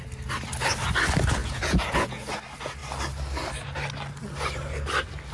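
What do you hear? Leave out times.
Whippet panting hard, close to the microphone, out of breath after running fast.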